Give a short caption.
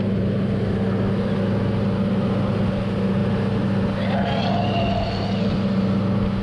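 Fishing boat's engine running steadily under way, with water rushing past the hull.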